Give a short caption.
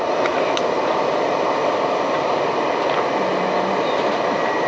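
A drink poured from a can into a cup.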